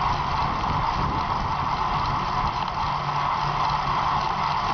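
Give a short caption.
Steady rushing of wind and tyre road noise picked up by an action camera on a road bike rolling at about 23 km/h, with a constant low hum under it.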